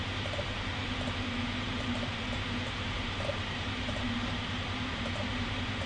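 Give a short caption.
Steady background hiss with a low hum: room tone with a fan running.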